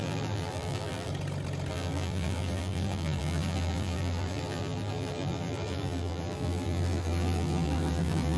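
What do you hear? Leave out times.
Lincoln Zephyr flathead V12 engine running at idle on a test stand, steady with small changes in idle speed.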